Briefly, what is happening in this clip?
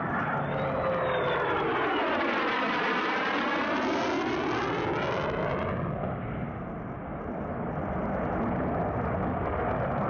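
F-35A Lightning II's single Pratt & Whitney F135 jet engine in flight.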